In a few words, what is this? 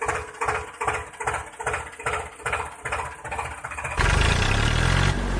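tractor engine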